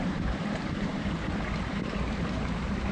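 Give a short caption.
Steady running water of a small stream.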